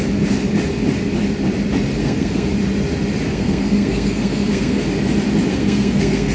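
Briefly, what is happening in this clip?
Freight train of empty steel-coil wagons rolling past: a steady rumble with the wheels clicking regularly over the rail joints.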